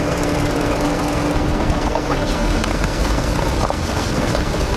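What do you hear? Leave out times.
A car driving along a road, heard as heavy wind and road noise with a steady low hum.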